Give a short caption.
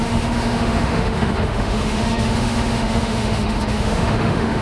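Quadcopter drone's motors and propellers buzzing at a steady pitch, heard close up from the drone's own camera, with wind rushing over the microphone.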